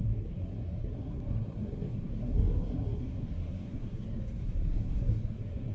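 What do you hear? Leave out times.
Hydraulic excavator's diesel engine running steadily, heard from inside its cab, swelling under load several times as the machine swings and dumps buckets of sand into a dump truck.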